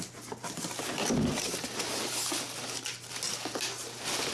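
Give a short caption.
Cardboard box being opened by hand: flaps scraping and clicking.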